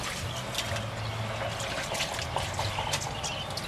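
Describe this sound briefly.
Water splashing and dripping in a steel bowl as leafy greens are washed by hand, in many small irregular splashes and drips. A steady low hum runs underneath.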